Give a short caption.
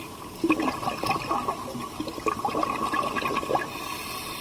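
Scuba diver's exhaled bubbles heard underwater.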